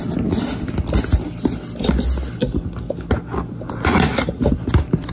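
Cardboard box being handled and turned over on a carpeted surface: scattered light rustles and taps, with one sharp knock about three and a half seconds in.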